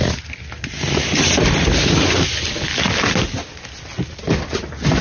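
Box cutter slicing through packing tape on a cardboard box, then the cardboard flaps being pulled open: scattered rustling, scraping and short clicks of cardboard and tape.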